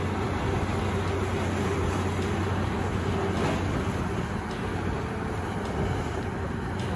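Morbark 3400 XT horizontal grinder running under load: the steady, loud drone of its Caterpillar C18 diesel with the dense roar of the hammermill grinding wood waste into chips.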